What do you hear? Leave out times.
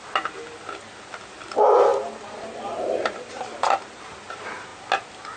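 Peeled boiled eggs set one at a time into a clay pot, giving a few light knocks.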